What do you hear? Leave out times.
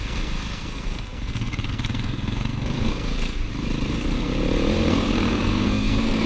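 KTM 250 EXC-F enduro motorcycle's single-cylinder four-stroke engine running under the rider's changing throttle.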